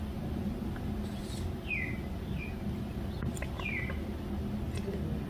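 A songbird calling outdoors: a few short, downward-sliding chirps spaced a second or two apart, over a steady low background rumble. A single sharp click about three and a half seconds in is the loudest sound.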